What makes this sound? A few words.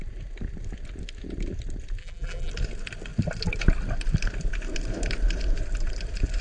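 water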